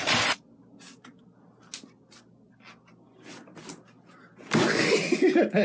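A white plastic laundry basket tipping over with a cat in it: a sudden clatter about four and a half seconds in, followed by a second of scrabbling and bumping. Near the start there is a short burst of thumps and scuffling, with scattered small knocks in between.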